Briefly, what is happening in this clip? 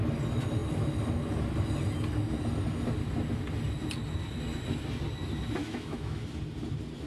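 GE diesel locomotive working under load up a grade, heard from inside the cab: a steady engine drone mixed with wheel and rail noise.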